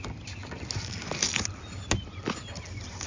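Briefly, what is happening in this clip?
Fingers handling foam-wrapped wiring connectors behind a car's steering column trim: scattered scratchy rustling and light plastic clicks.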